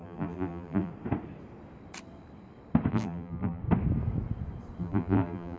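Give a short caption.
Aerial fireworks shells bursting.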